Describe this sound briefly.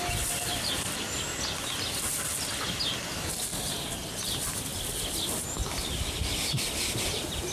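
A puppy and a Belgian Shepherd playing.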